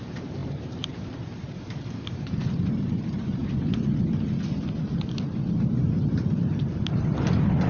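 Thunder rumbling low and growing steadily louder through the second half, with scattered raindrop ticks over it.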